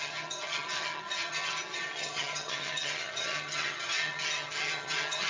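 Bells on a herd of goats clanking and ringing together as the goats walk, with irregular clinks several times a second over overlapping, lingering bell tones.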